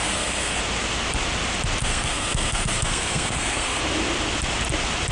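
Stylus tapping and scratching on a tablet surface while handwriting, a string of small irregular clicks over a steady hiss.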